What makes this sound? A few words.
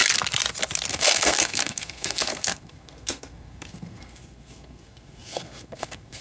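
card pack wrapper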